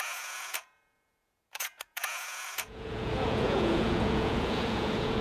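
Camera shutter clicks in two short groups separated by dead silence, during a cut-in of photos from a shoot. From about two and a half seconds in, a steady hum and hiss of parking-garage ventilation takes over.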